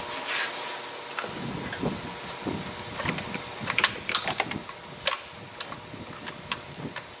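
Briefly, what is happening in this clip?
Irregular clicks and light knocks of plastic hoses, clips and connectors being handled and pulled loose in a car's engine bay, over a steady background hum.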